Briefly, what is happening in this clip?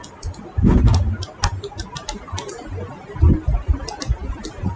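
Light, irregular clicks and taps of a stylus on a tablet screen while drawing by hand.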